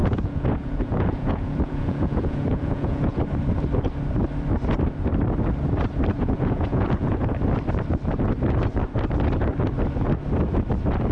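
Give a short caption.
Outboard jet boat's engine running steadily under way, a steady drone with wind buffeting the microphone.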